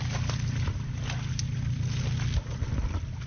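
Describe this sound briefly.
Small boat engine running steadily with a low hum.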